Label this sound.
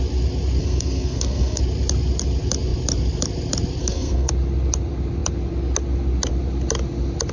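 hammer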